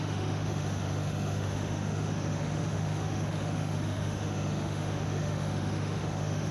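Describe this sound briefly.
Ford 641 tractor's four-cylinder engine running on wood gas from a front-mounted gasifier, pulling steadily along in gear.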